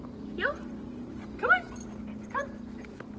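A dog whining in short, rising yelps, about five of them, the loudest about one and a half seconds in.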